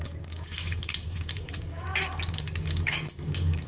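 Mustard seeds spluttering in hot oil and ghee with chana and urad dal in an aluminium pressure cooker: rapid, irregular pops and crackles over a low steady hum.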